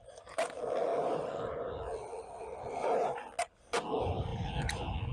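Skateboard wheels rolling on concrete, a steady rolling noise that grows heavier and lower in the second half. A few sharp knocks stand out, one about half a second in and three more later on.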